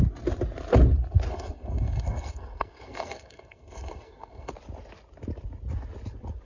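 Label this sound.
footsteps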